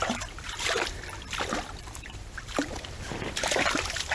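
Footsteps of a person walking a wet forest trail, with a step or scuff about every second and some rustling between.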